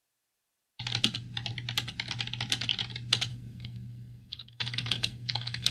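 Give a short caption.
Typing on a computer keyboard close to a microphone.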